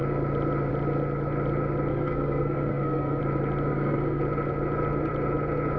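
Polaris Sportsman 570 ATV's single-cylinder engine running at a steady speed as the ATV rides along a gravel dirt road.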